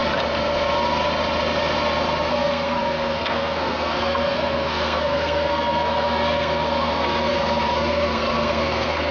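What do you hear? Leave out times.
Doosan DX180 LC crawler excavator working.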